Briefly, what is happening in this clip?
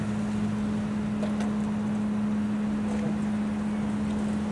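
Car engine running at a steady idle close by.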